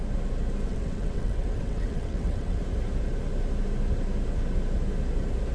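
Steady low rumble inside a car's cabin, as of the car's engine idling.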